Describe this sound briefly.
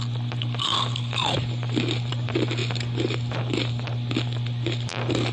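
Crunching and chewing of ampaw, a crisp puffed-rice cake, as it is bitten and eaten: a run of short crackly bites.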